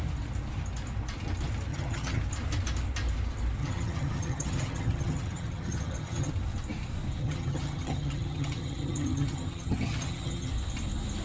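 Steady low rumble of a road vehicle in motion, with scattered light clicks and rattles.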